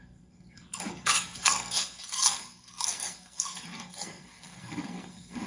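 Two people biting into and chewing the Paqui One Chip Challenge tortilla chip: about a second in, a run of sharp crunches starts, loudest over the next second and a half, then softer, irregular chewing crunches.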